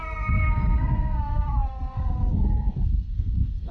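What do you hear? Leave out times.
Tabby cat yowling in long, drawn-out calls.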